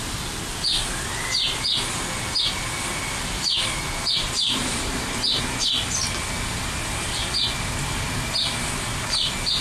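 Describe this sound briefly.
Black Sharpie marker drawing short straight hatching lines on paper.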